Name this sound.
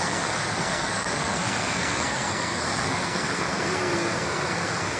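ambient noise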